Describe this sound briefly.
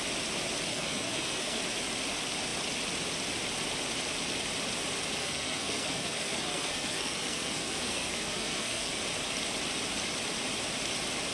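Garden fountain water falling and splashing steadily.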